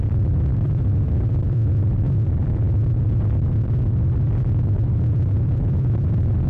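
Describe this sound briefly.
Wind rumbling against an outdoor webcam's microphone in a rainstorm: a loud, steady, low roar with no let-up.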